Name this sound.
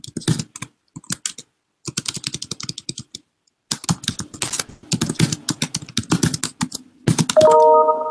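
keyboard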